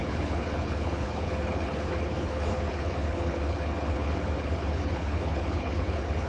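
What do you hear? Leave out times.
Two diesel-hauled passenger trains, an Amtrak train and an MBTA commuter train, rolling out side by side with a steady deep rumble.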